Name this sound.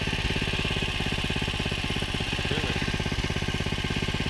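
go-kart engine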